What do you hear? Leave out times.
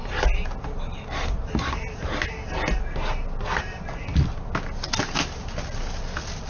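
Hands handling cardboard trading-card boxes on a table.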